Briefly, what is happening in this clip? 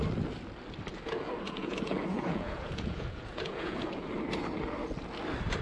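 Wind buffeting the microphone in uneven gusts as a Giant Trance E+ electric mountain bike rolls along a dirt trail, with tyre rumble and frequent sharp rattles and knocks from the bike over bumps and roots.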